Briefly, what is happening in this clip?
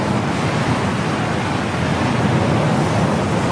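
Strong wind of a snowstorm blowing steadily.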